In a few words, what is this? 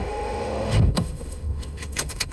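power window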